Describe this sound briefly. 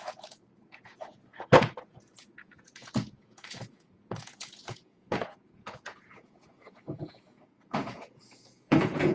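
Foil-wrapped trading card packs being handled: a run of crinkles, rustles and taps as the packs come out of the box and are stacked.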